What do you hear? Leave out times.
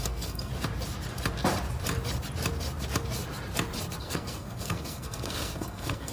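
Repeated irregular clicks and clacks of the hand primer plunger on a Duramax LB7 fuel filter head being pumped over and over, priming the system to fill the new filter with diesel and build pressure, over a low steady rumble.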